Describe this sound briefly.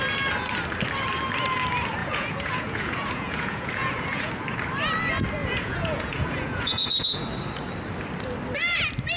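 Youth soccer players and spectators shouting and calling out across an open field.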